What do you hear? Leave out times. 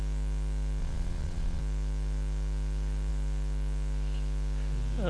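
Steady electrical mains hum with a stack of even overtones, a low buzz carried on the recording.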